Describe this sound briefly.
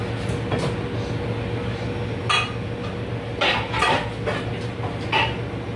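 Metal pots, pans and lids clanking and clinking as cookware is handled.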